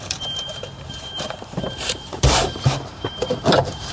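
Scattered knocks, clicks and rubbing as a gloved hand works an S65 V8 ignition coil down past the air-conditioning line into its spark-plug well in a cramped engine bay. The loudest is a dull thump about halfway through, with another knock near the end.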